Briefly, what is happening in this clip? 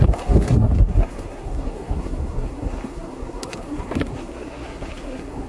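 Wind buffeting the microphone of a mountain bike's handlebar camera while riding, mixed with the rattle and clicks of the bike and its tyres over a rough dirt path.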